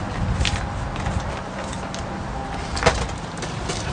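Handling knocks from a portable generator as its handle is moved aside, with one sharp knock about three seconds in, over a steady low rumble.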